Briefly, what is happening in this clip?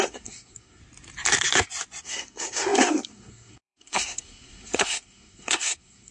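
Kitchen knife chopping green bell peppers on a wooden cutting board: a string of sharp knocks as the blade hits the board.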